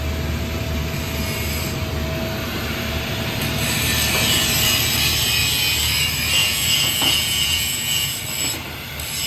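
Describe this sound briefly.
Steady welding-shop background noise.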